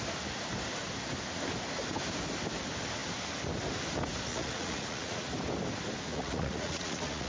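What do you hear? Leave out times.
Torrential thunderstorm rain and wind gusts.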